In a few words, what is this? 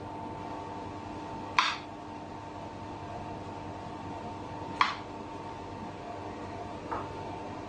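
knife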